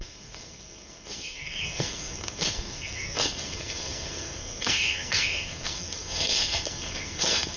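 Footsteps on dry fallen leaves, irregular crackling steps about once a second, with rustling as a stick is picked up, over a steady high-pitched insect drone.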